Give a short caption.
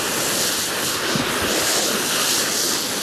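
Garden hose spray-gun nozzle hissing steadily as its spray waters the bare soil of a raised bed.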